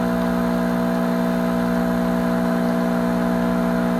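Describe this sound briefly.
Mcilpoog WS-203 super-automatic espresso machine's pump running with a steady hum while it brews espresso.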